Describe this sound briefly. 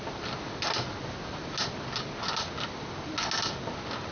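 Light, scattered clicks and taps of steel parts being handled and fitted onto a screw jack's threaded spindle during reassembly.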